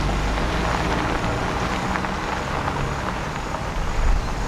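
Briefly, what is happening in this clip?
Pickup truck driving on a dirt road.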